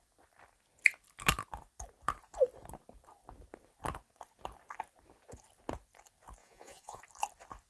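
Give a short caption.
Close-miked chewing of a small chocolate egg: irregular crunches and wet clicks.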